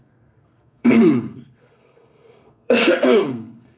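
A man clearing his throat twice, once about a second in and again near the end, each a short, loud sound that falls in pitch as it fades.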